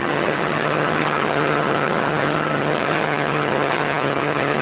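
Airbus A380 airliner flying a low display pass overhead, its four jet engines making a loud, steady noise.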